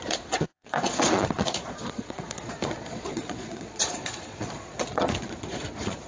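Handling noises as a plastic bottle and a metal tray are picked up and set down on a wooden bench: clicks, knocks and plastic rustling, busiest between about a half and one and a half seconds in, after a brief break in the sound.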